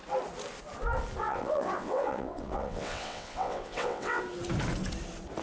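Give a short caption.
A dog held on a catch pole yelps and whines again and again in short calls.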